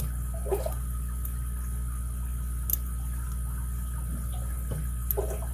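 A steady low hum with a few faint, sharp ticks from a steel lock pick working the pins of a Best padlock's interchangeable core, the clearest tick about halfway through.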